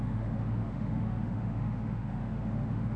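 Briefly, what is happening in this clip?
Boat engine running steadily at speed.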